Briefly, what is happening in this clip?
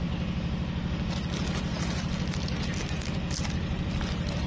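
A steady low mechanical hum.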